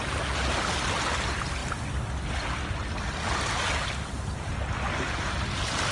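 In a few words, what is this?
waves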